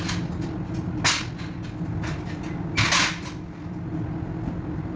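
Low steady hum in a kitchen, broken by a short knock about a second in and a longer double knock about three seconds in.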